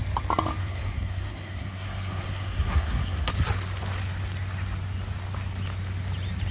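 Sweet potato chunks sizzling in caramelized sugar syrup in a metal pan over a wood fire while a metal spoon stirs them, with a few sharp metallic clinks of spoon or lid against the pan.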